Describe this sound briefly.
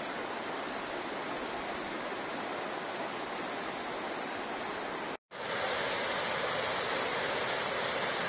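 Mountain stream rushing over rocks: a steady rush of water.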